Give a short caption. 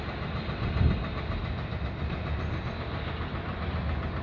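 Tracked excavators running steadily, with a low engine rumble and a few short heavy thuds.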